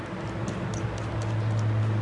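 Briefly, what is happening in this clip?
Scattered light clicks and ticks of small tools and parts being handled in a smartphone repair, over a steady low hum.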